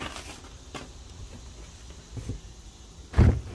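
Firework cake boxes being handled and set down: a few light knocks, then a heavy thump about three seconds in and a smaller knock just after.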